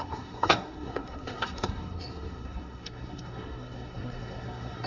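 A few sharp clicks and light knocks of hands and metal parts under a car on a lift, then a steady low hum that sets in about three and a half seconds in.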